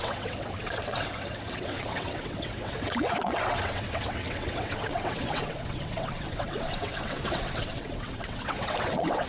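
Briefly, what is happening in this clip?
Small lake waves lapping and sloshing against a wooden dock in an irregular run of soft slaps, with a few louder splashes now and then.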